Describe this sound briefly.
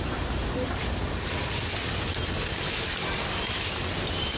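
Dry straw and brittle burnt grass rustling and crackling as they are handled.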